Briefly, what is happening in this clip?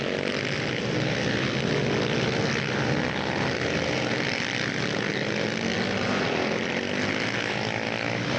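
A pack of supermoto motorcycles racing. Their engines are revving up and down together, many overlapping, as the riders accelerate, shift and brake through the corners.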